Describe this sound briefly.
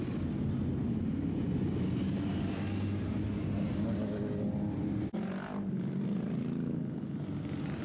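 Engines of many motorcycles, cruisers and sport bikes, running together as a long column rides past, a steady dense drone of overlapping exhausts with no break.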